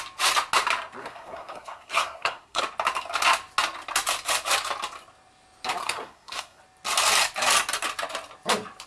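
A tin can scraping and clattering over stone paving slabs as a standard schnauzer pushes it along, in irregular bursts with sharp knocks and a short quiet spell about two-thirds of the way through.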